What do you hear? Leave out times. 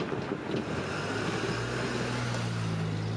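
Road traffic at a railway level crossing: a car driving over the crossing.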